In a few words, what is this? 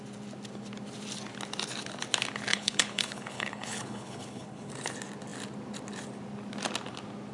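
plastic bag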